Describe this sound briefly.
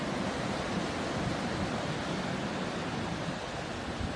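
Ocean surf.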